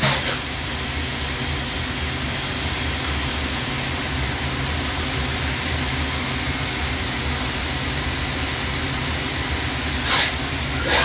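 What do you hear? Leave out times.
Doosan Lynx 220G Super CNC gang tool lathe running through a cycle: a steady machine hum with motor whine as the gang tool slide moves tools to the spindle.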